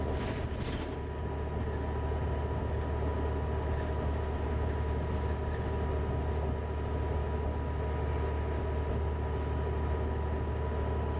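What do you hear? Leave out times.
Cabin of a New Flyer D60LFR articulated diesel bus cruising at freeway speed: the steady low drone of its Cummins ISL9 engine and Allison transmission under road and tyre noise.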